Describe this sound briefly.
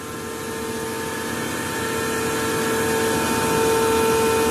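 CNC vertical milling machine cutting an aluminium plate with an end mill under flood coolant: a steady spindle whine over the hiss of coolant and cutting noise.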